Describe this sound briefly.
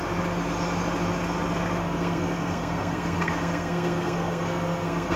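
Tower crane slewing, heard from inside its cab.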